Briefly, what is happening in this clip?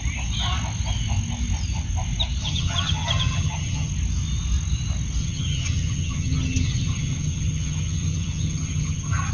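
Frogs and birds calling around floodwater: many short high chirps and several rattling trills.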